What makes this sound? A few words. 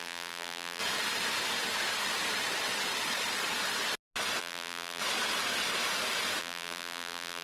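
flowing water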